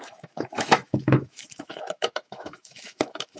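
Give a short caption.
Plastic wrapping crinkling and tearing as a trading-card box is unwrapped by hand.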